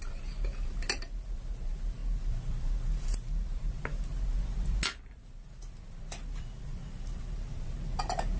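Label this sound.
spoon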